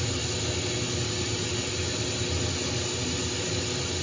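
Glassblowing bench torch burning with a steady hiss while borosilicate tubing is heated and rolled in the flame.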